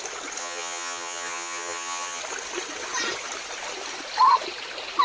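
Steady trickling rush of a small forest stream. Near the end two short, high-pitched calls stand out as the loudest sounds.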